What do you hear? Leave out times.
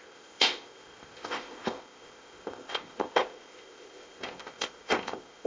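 Interior door being handled: a run of sharp clicks and knocks from the brass knob and latch as the door is opened and passed through.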